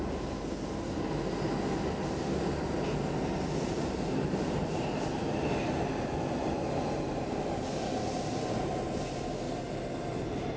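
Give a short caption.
Stockholm Metro C14 subway car running at speed, heard from inside the passenger car: a steady rumble of wheels on rail and running gear.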